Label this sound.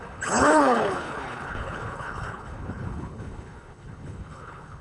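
RC plane motor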